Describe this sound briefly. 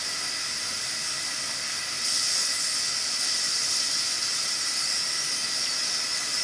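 Pressure cooker under pressure, steam hissing steadily from its pressure valve, with a faint thin whistle in the hiss.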